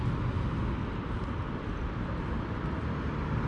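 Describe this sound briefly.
City street traffic: cars driving past on the road, engine hum and tyre noise.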